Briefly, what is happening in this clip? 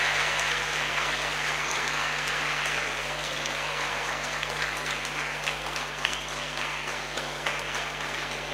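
Audience applauding.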